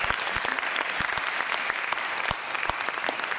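Audience applauding: many hands clapping, breaking out all at once and keeping up steadily.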